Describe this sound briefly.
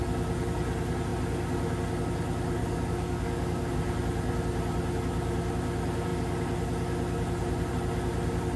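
Whirlpool FreshCare+ washing machine running.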